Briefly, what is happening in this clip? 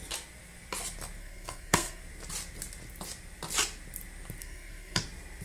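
Scattered light clicks and scrapes, a dozen or so, from a cardboard condensed-milk carton being handled and a metal spoon touching an aluminium cake pan.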